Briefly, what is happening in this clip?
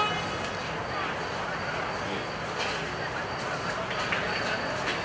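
Distant voices of football players calling across an open pitch.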